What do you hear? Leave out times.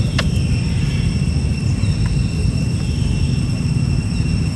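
Outdoor ambience.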